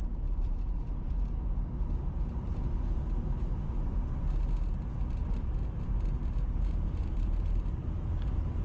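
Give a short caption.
A car driving along a road: a steady low rumble of engine and tyre noise.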